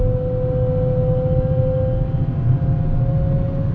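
Wheel loader running, heard from its cab: a low engine rumble under a steady high whine that drifts slightly in pitch.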